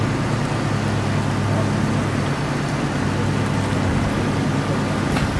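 A vehicle engine idling steadily, a low even hum, with a short click near the end.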